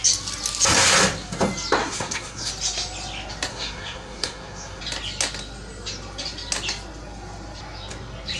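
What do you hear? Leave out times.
Birds chirping in short, scattered high calls throughout.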